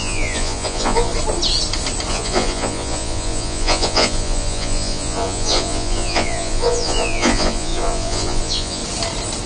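Birds calling with short falling chirps every few seconds, over scattered light knocks and rustling as a hanging prop is handled overhead.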